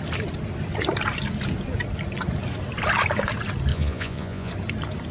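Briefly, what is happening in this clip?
Hands digging in wet mud and handling water hyacinth stems.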